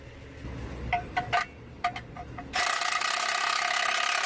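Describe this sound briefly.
Socket wrench working a drain bolt under a tractor's oil pan, with bursts of rapid rattling clicks, metal scrapes and a few sharp clanks.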